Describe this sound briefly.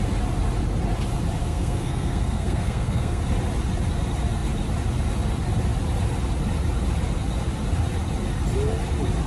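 Steady low engine drone and road noise heard from inside the cab of a Freightliner Cascadia semi-truck cruising at highway speed.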